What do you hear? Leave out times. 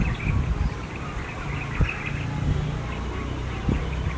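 Outdoor ambience: birds chirping in the background over an uneven low rumble.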